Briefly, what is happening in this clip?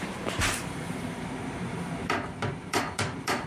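Plastic toilet lid and seat of an M7 railcar restroom knocking as they are handled and lowered.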